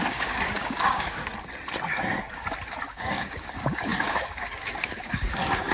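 Mud and shallow water splashing and sloshing as catch dogs struggle with a wild hog pinned in a swamp, with animal noises mixed in.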